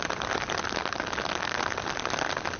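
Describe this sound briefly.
A steady, crackling hiss of water with many tiny pattering clicks.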